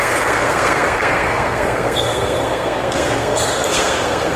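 Table tennis ball struck by rubber-faced paddles and bouncing on the table in a serve and rally: a few sharp clicks, several in quick succession about two and a half to three and a half seconds in, over steady hall background noise.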